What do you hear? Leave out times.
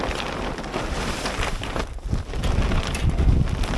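Wind buffeting the microphone, a low rumbling noise that swells and fades, with scattered light rustles and knocks.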